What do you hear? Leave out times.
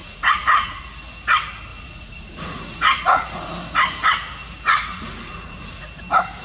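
Dogs barking up at monkeys in a tree: about a dozen short, sharp barks, irregularly spaced, some in quick pairs.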